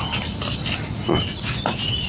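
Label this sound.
dog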